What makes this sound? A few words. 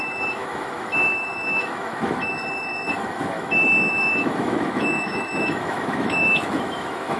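crane alarm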